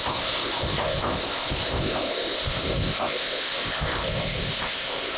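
Steam hissing steadily from beneath a standing ČSD class 534.0 steam locomotive, escaping near its driving wheels. A few faint ticks sound through it.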